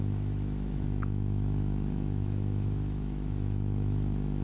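Steady low electrical hum with a buzzy stack of overtones, the background hum of an old speech recording.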